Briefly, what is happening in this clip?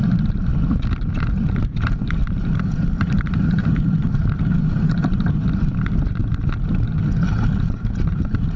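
Mountain bike riding down a dirt trail, heard from a camera mounted on the bike: a steady low rumble of tyre and trail vibration and wind on the microphone, with frequent small knocks and rattles from the bumps.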